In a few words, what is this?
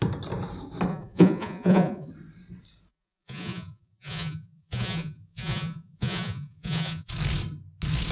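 metalworking tools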